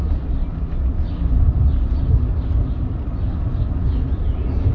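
Wind buffeting a helmet- or bike-mounted camera microphone and tyre rumble from a bicycle rolling along at a moderate pace, a steady low rumble. Birds chirp faintly in short, falling notes.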